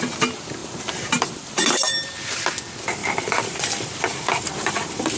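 Cut potato chunks tipped from a metal plate into a stainless steel pot of water, with a series of clinks and knocks of metal on metal. The loudest clatter comes about one and a half seconds in.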